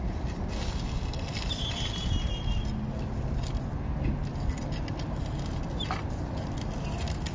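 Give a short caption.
Metal ride-on sand digger worked through sand: irregular clinks and rattles from its pivots and scoop, with sand scraping and spilling.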